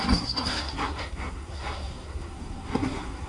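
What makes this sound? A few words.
dog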